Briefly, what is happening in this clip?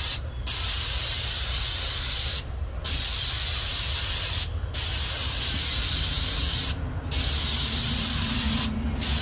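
Graco airless paint sprayer hissing as its gun atomizes paint through a 310 fine-finish tip.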